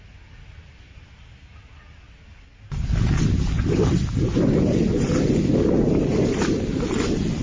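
Wind on the microphone: a faint low rumble that jumps suddenly to loud, gusty buffeting about two and a half seconds in, with rustling on top.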